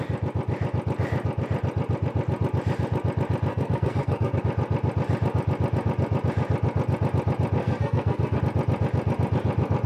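Royal Enfield single-cylinder motorcycle engine running steadily at low revs, an even, rapid thump-thump of its firing beat.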